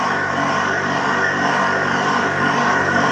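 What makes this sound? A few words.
drone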